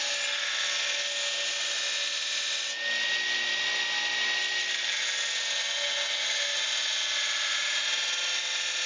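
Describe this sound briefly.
Belt grinder running with a leaf-spring steel knife blade pressed against the abrasive belt, a continuous rasping hiss over a steady high whine, in the rough grind of the blade.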